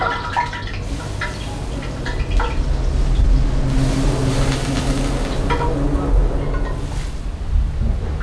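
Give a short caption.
A metal ladle scooping and pouring the cooking liquid in a large copper pot of steaming pilaf rice: repeated waves of splashing and sloshing, with clinks of the ladle against the pan and the pot's rim.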